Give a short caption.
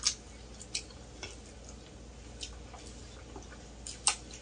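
Occasional clinks and scrapes of a fork and food on dinner plates during a meal.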